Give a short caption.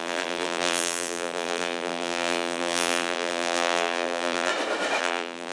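A CSX double-stack container freight train rolling past close by: a steady loud rumble of the cars with a quick run of wheel clicks over the rail joints, and brief high wheel squeals now and then.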